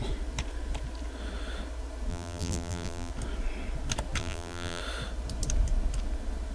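Computer keyboard keys and mouse buttons clicking at irregular moments, with a steady low hum underneath.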